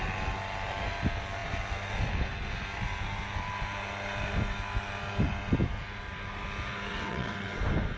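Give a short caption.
A steady low engine hum from a distant motor, under a light noise haze, with a few soft low thumps.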